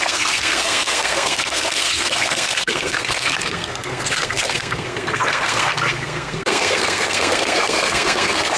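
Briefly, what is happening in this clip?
Water pouring from spouts and running down a stone cascade into a cement pond, a steady splashing.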